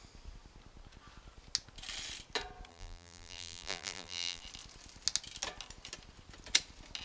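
Shimano 105 11-speed drivetrain with an 11-40 cassette, its cranks turned by hand: the chain runs over the sprockets with a series of sharp clicks and clunks as the gears are shifted.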